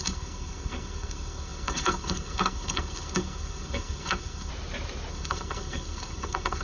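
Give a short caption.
Hamster chewing a cicada: scattered small sharp crunches.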